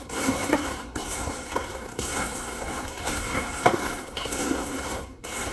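Pork rinds being tossed with a wooden spoon in a stainless steel mixing bowl: a crisp, crackly rustle in repeated strokes about once a second. The spoon clinks lightly against the bowl twice.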